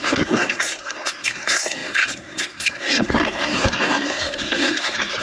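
Shop rag wiping out the empty bearing bore of a motorcycle's aluminium front wheel hub: short, uneven rubbing strokes of cloth on metal, with a few light scrapes.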